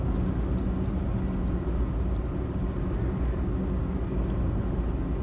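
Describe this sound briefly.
Steady loud, low wind and road noise of riding in a moving vehicle, with a few faint short sounds over it.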